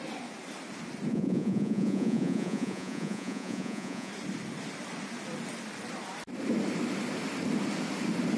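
Steady monsoon rain with deep rumbles of thunder swelling about a second in and again after a brief break just past the middle.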